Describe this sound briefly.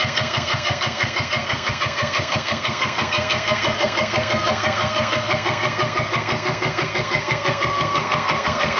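Restored belt-driven air compressor running steadily at its set speed, its 4 HP three-phase motor held at 25 Hz (750 rpm) by an inverter, pumping with an even, rapid beat.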